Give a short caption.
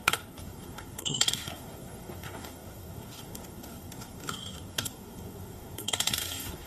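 Small Phillips screwdriver backing out tiny laptop hinge screws: irregular light clicks and taps of the driver and hands on the metal and plastic chassis.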